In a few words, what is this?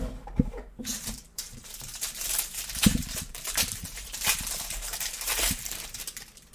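plastic wrap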